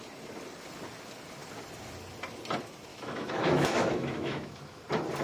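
Heavy earthmoving machinery at work: a steady noisy rumble with a sharp knock about two and a half seconds in, a louder rush of noise around four seconds, and another sudden rise near the end.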